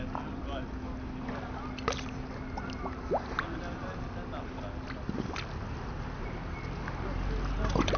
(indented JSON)
{
  "title": "Novigrad, Croatia - round hole",
  "date": "2013-07-20 22:35:00",
  "description": "sounds of sea from near the round hole",
  "latitude": "45.31",
  "longitude": "13.56",
  "timezone": "Europe/Zagreb"
}